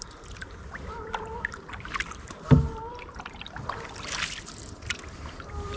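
Canoe being paddled on calm water: paddle strokes with water dripping and light knocks against the hull, a brief squeak that recurs a few times, and one loud thump about two and a half seconds in.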